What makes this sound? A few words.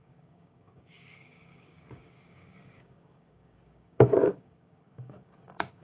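aerosol can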